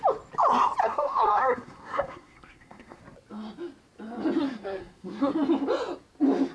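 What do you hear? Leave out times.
People laughing.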